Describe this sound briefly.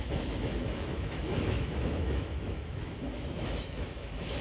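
Gujarat Sampark Kranti Express running at speed, heard from an open coach doorway: a steady rumble of wheels on rail.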